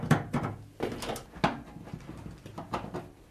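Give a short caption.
A Phillips screwdriver undoing the screws in the metal back panel of a Samsung ecobubble washing machine: irregular clicks and scrapes as the screwdriver is worked in the screw heads and screws turn in the sheet metal.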